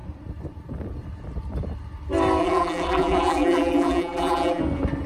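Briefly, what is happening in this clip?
Union Pacific GE ES44AH (C45AH) locomotive's multi-note air horn sounding two long blasts.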